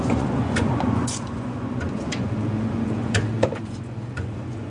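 Scattered metallic clicks and clinks of a hand wrench being fitted and worked on a bolt, over a steady low hum.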